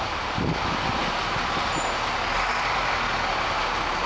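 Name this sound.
traffic noise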